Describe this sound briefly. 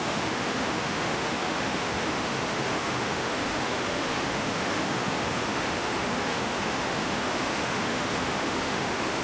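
Whitewater rapids rushing steadily: churning water pouring over and around boulders, one continuous, even noise.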